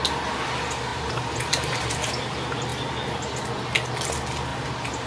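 Rain dripping: irregular drops ticking sharply over a steady soft hiss of rainfall, with two louder drops partway through.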